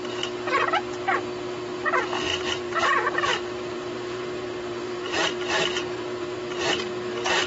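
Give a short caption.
Cloth rustling and rubbing as suit fabric and lining are handled and shifted about at a sewing machine, in irregular short bursts, over a steady hum.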